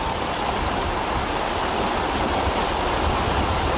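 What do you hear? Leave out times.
Heavy rain pouring onto a flooded street: a steady rushing and splashing of rain on standing floodwater, with a low, uneven rumble underneath.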